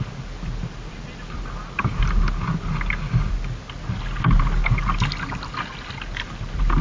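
Kayak paddling: a paddle dipping and splashing with water dripping, in uneven strokes, and a single sharp knock about halfway through.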